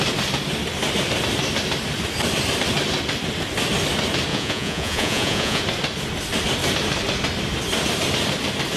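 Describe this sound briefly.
Loaded coal hopper cars of a freight train rolling past steadily, their wheels clattering as they cross the rail diamonds.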